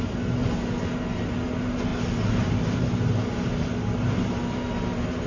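Railroad track tamper running, a steady engine drone with a low rumble, heard from inside a car through the windshield.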